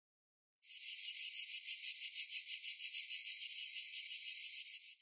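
Cicadas buzzing in a high, fast-pulsing drone. It comes back about a second in and cuts off abruptly about a second before the end.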